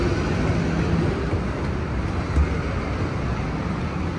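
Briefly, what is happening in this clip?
Steady road traffic noise from buses and cars on the street beside the plaza.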